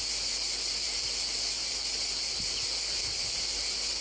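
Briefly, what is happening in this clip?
Steady high-pitched outdoor ambient hiss with a low hum underneath.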